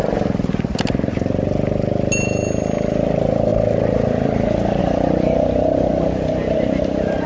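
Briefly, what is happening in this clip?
Wind rushing over the microphone of a camera carried on a moving bicycle, a steady, uneven rumble. Tyres roll over a wet, slushy road.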